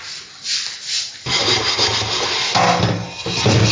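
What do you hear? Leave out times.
Scrubber rubbing and scraping on a burnt pressure cooker, scouring off burnt-on residue.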